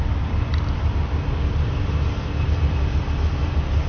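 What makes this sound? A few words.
vehicle engine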